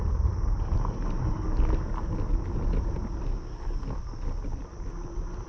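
Riding noise from a fat-tire electric bike: wind buffeting the microphone and the tires rolling over the path as a rough low rumble with small irregular knocks. A steady high whine runs throughout.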